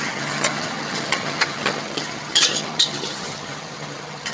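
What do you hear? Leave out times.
Metal ladle clinking and scraping against a steel wok as sauce is stirred, with repeated sharp knocks over a steady background hiss.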